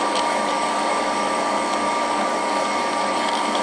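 A mini-ITX PC built into a Macintosh SE case running as it boots: a steady fan whir with a faint steady whine, and a few faint hard-drive ticks.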